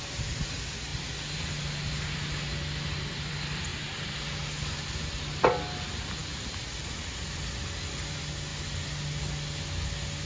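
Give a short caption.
Ryko Radius HT touchless car wash spraying high-pressure water onto a car: a steady hiss of spray over a low machine hum.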